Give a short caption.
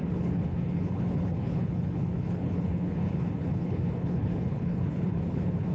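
Steady cabin noise of an Airbus airliner in flight, heard from a window seat over the wing: an even rumble of the engines and rushing air, with a low steady drone running through it.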